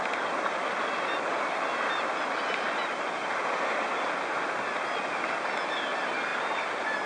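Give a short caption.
Sea swell washing and breaking against a rocky cliff base, a steady rushing wash of surf.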